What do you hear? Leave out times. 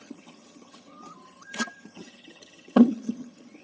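Knocks and clatter of charred logs and embers being set onto a cast-iron pan lid over a wood fire.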